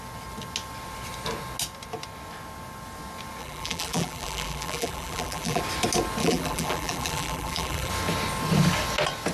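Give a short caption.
Scattered clicks and light knocks of new carbon brushes being fitted into an old Foredom Series H flex-shaft motor and a screwdriver working on its metal housing, over a steady faint hum.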